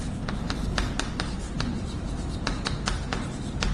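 Chalk writing on a blackboard: a rapid, irregular series of sharp chalk taps and strokes as characters are written.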